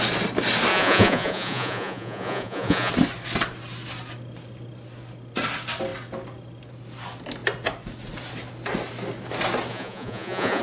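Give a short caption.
Cardboard shipping box and packing being handled: irregular rustling, scraping and knocks as a blender is worked out of the box.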